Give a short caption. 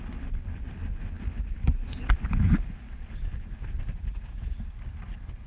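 Wind rumbling on an action camera's microphone aboard an offshore boat.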